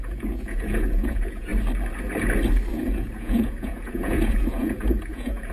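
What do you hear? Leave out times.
Wind rumbling on the microphone.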